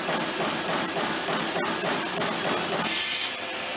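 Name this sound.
turret punch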